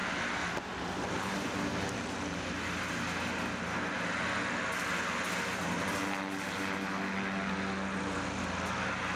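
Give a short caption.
Zeppelin NT airship's piston engines and propellers running steadily while the airship is held on the ground: an even drone with a low hum under it.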